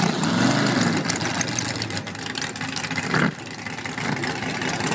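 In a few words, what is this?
race car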